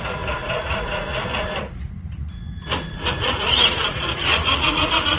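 Small electric drive motor of a Traxxas TRX6 Ultimate RC Hauler moving its rollback flatbed, a whirring mechanical whine. It runs in two stretches with a pause of about a second between them, the second louder, and its pitch rises near the end.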